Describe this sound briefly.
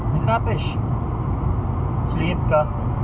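Steady in-cabin road noise of a car driving at motorway speed: a low tyre and engine rumble. Light ticks come and go through it.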